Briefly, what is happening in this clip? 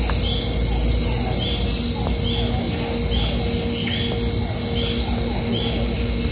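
Night rainforest insect chorus: crickets and other insects trilling steadily.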